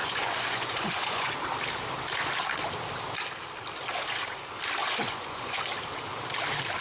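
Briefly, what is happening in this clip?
Hands groping through shallow muddy water, splashing and sloshing in quick irregular bursts over a steady trickle of water.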